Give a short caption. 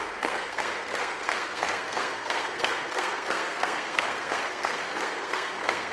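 A large audience of parliament deputies applauding, the clapping settling into a steady rhythm.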